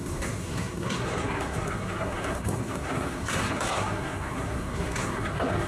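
Steady room hiss, then a few short scratching strokes of a marker on a whiteboard starting a little past halfway, two of them sharper than the rest.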